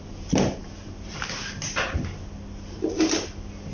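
Scattered clicks and knocks of wires, terminals and the fan heater's plastic housing being handled, the sharpest about half a second in and a few softer ones after, over a faint steady low hum.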